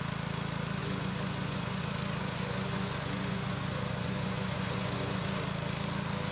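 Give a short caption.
Briggs & Stratton 344 cc single-cylinder petrol engine of a walk-behind high-grass mower running under load, its mulching blades cutting through long grass.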